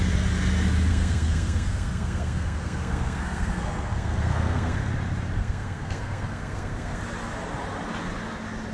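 Street traffic: a passing motor vehicle's low engine hum, loudest at the start and fading away over several seconds.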